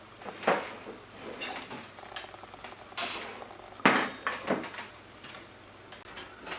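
Ceramic plates and a serving platter set down on a wooden table: several knocks and clinks. The loudest comes about four seconds in, as the platter goes down.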